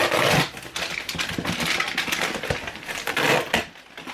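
Cardboard shipping box being pulled open by hand: crinkling and scraping of cardboard and packing, with two louder rustling bursts, one at the start and one about three and a half seconds in that ends in a sharp snap.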